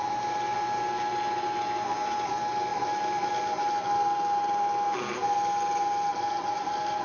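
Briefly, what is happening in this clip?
Desktop CNC router spindle milling aluminium with an end mill: a steady high whine over the grinding chatter of the cutter.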